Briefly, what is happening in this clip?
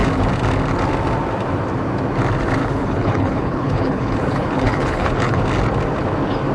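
A car driving on a city street, heard from inside the cabin.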